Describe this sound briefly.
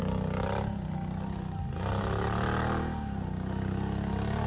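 ATV engine running hard and revving up several times, its pitch rising with each burst of throttle, as the quad accelerates through loose sand, with scraping from the tyres churning the sand.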